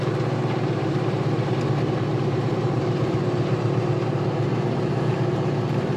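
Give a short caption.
A purse seiner's engine running steadily under way: a constant, unchanging drone, with the rush of water along the hull.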